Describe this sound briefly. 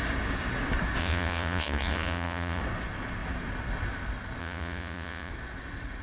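Honda MSX's small single-cylinder engine running steadily while riding at road speed, its pitch shifting a little as speed changes.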